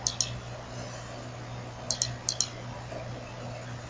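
Computer mouse button clicked in three quick double-clicks: one near the start and two more about two seconds in, over a faint steady low hum.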